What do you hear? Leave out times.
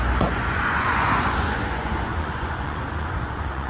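Highway traffic.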